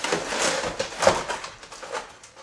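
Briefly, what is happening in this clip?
Hands rummaging inside a cardboard shipping box.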